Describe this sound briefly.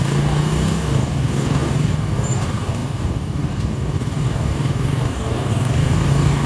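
Engine and road noise of a moving road vehicle heard from on board, the engine note rising and falling with speed.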